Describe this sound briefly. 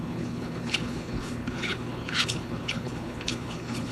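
A person chewing food close to the microphone, with irregular wet smacking and clicking mouth sounds. A steady low hum sits underneath.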